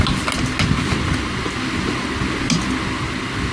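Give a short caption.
Seaward Europa Plus PAT tester powering up.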